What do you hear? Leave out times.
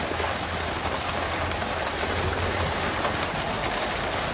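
Water spray and splashing pattering like rain, from the sprayers of a pole-and-line tuna boat throwing water onto the sea surface to keep the tuna feeding at the stern.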